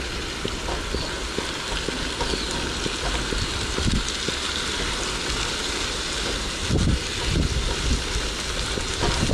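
Vegetables sizzling in a frying pan with a steady hiss, while wind buffets the microphone in a few low thumps.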